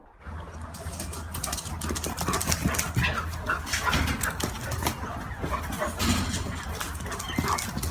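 Two dogs play-fighting: dog sounds mixed with a busy run of short scuffles and clicks, over a steady low hum.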